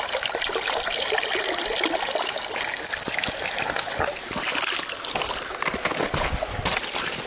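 Water trickling and splashing as a freshly filled birch bark container is lifted from a shallow stream, water pouring and dripping out of it: the bark container is leaking. A few sharp taps and splashes stand out in the second half.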